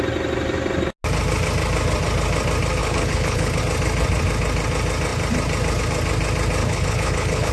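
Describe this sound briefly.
Forklift engine running steadily.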